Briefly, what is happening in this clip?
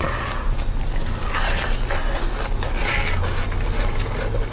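Crunching and chewing of a block of frozen milk ice, with teeth scraping on the ice and a run of sharp crackles.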